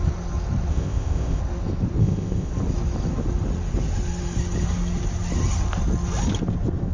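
Wind rumbling on the microphone over the faint, intermittent whine of a scale RC crawler's electric motor and gearing as the Axial SCX10.2 creeps slowly over rock.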